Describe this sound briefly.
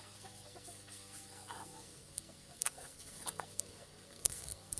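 Rooster clucking softly, with scattered sharp clicks and taps, over a low steady hum.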